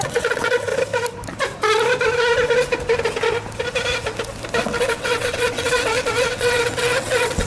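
Inline skates rolling over pavement with a long, slightly wavering high whine, the sound of the skate's heel brake dragging on the ground during a drawn-out stop. The whine breaks off briefly about one and a half seconds in, then holds for several seconds before cutting off, over a rough rattle of the wheels on the paving.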